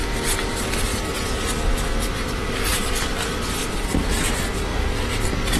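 A Sennheiser HD25 ear pad being turned inside out by hand: faint rubbing and scratching of the pad material, with a few light clicks.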